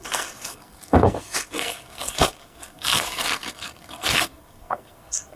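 Clear plastic packaging crinkling and rustling in irregular bursts as it is handled, with one louder dull thump about half a second in.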